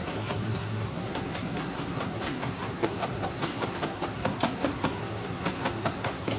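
Bristles of a wide flat paintbrush tapping and dabbing oil paint onto a stretched canvas: a run of quick, uneven taps, a few a second, over a steady low hum.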